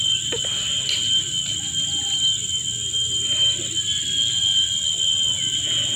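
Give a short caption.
Insects in the trailside vegetation keep up a continuous, steady high-pitched drone, the ambient sound of the tropical hillside.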